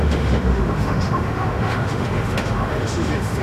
Flatbush - Ditmas Park, Brooklyn, NY, USA - Election Night in Brooklyn
Election Night in Brooklyn.
Zoom H4n
8 November 2016